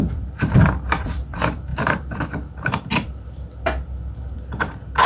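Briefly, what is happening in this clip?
Gloved hands handling 3D-printed plastic parts, with a string of irregular clicks, rubs and scrapes as a threaded plastic cap is turned off and set down.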